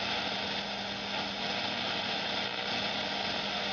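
Norelco FM-AM Deluxe multiband radio's speaker giving a steady hiss of static with a low hum under it, tuned between stations on shortwave without an outside antenna.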